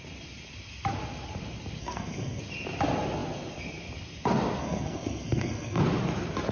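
Badminton rackets striking a shuttlecock in a doubles rally: about six sharp smacks a second or two apart, coming faster and loudest near the end, each echoing in a large hall. Short squeaks of court shoes on the floor come between the hits.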